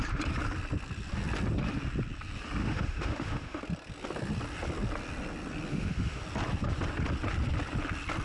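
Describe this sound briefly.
Wind buffeting the microphone in irregular gusts, over a rough rumbling and rattling of movement.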